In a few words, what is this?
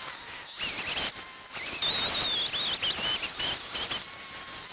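chainsaw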